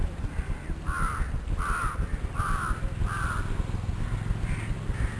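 A crow cawing four times in an even series, about one caw every three-quarters of a second, over a low steady background rumble.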